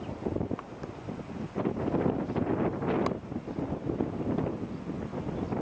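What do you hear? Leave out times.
Wind buffeting the camcorder's microphone in uneven gusts.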